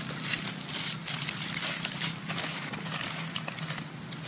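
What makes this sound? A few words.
leaves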